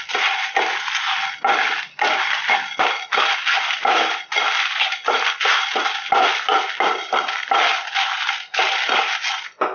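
Wooden spatula stirring whole spices as they dry-roast in a nonstick pan: dried red chillies, coriander seeds, cumin, fennel and black peppercorns. A dry rattle and scrape about two strokes a second, with a few sharper knocks of the spatula against the pan.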